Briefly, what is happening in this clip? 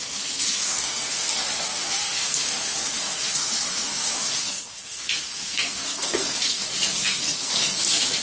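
Shower spray running steadily, water splashing onto a person and a tiled wall.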